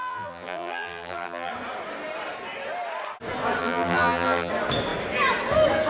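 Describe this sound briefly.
Game sound in a high school gym: a basketball bouncing on the hardwood amid crowd chatter, echoing in the hall.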